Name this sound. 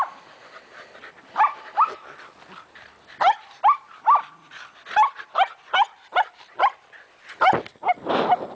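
dog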